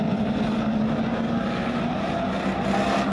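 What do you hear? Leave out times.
Several Ford Crown Victoria V8 race cars running at speed, their engine notes rising and falling as they accelerate and pass.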